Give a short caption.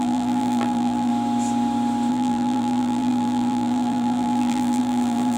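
Steady electrical hum, a low tone with higher overtones, holding at one level throughout.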